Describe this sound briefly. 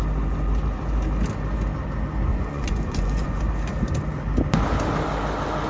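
A boat's engine running with a steady low rumble, mixed with wind buffeting the microphone and scattered small knocks.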